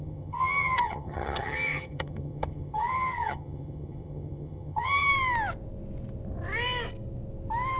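Young kitten meowing again and again, about six high calls that each rise and fall in pitch, a second or two apart: a kitten calling for its mother.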